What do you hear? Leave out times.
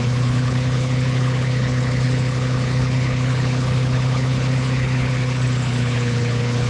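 Sawmill head rig running under load as the carriage feeds a log through the saw: the engine and saw hum steadily.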